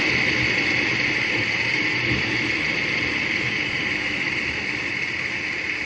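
A vehicle on the move: steady engine and road rumble with a hiss over it, gradually getting quieter.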